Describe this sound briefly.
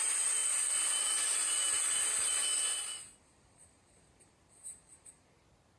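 A handheld power tool with a dust extractor attached runs steadily with a high whine and hiss.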